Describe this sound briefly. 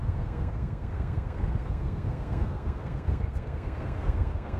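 Wind buffeting the microphone of a camera held out of a car window, a steady low rumble with gusts.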